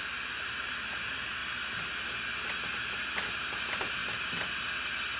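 Small handheld gas torch burning with a steady hiss as its flame heats a furnace thermocouple.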